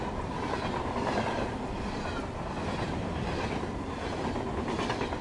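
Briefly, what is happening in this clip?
Train cars rolling past at a steady speed, their wheels clicking over the rail joints in an even clickety-clack rhythm over a continuous rumble.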